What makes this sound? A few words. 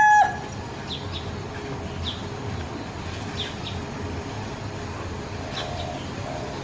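rooster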